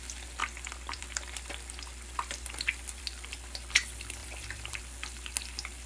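Eggs frying in oil in a Teflon non-stick pan: a steady sizzle with frequent irregular sharp pops and crackles.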